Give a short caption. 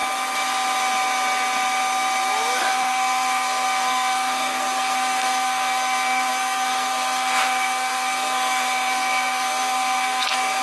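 Steady background hum made of several even, high tones. Over it are a few brief rustles and clicks of coat lining fabric being handled and folded.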